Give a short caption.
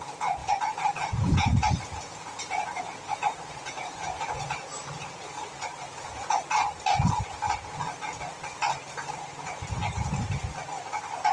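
Chicken pieces frying in oil in a pan, a faint sizzle with scattered small pops and crackles, and several low dull thuds spread through it.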